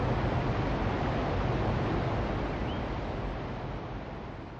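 Steady rushing of a waterfall or fast mountain river, slowly fading out over the last couple of seconds.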